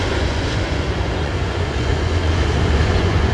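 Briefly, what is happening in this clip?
Inland cargo barge's diesel engine, a steady low drone as the barge passes close by.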